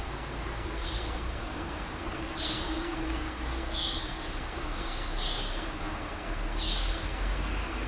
Mannheim, Deutschland - Schwalben Srasse Müllabfuhr Fahrrad
morning street sounds neckarstadt west july
Mannheim, Germany, 22 July 2016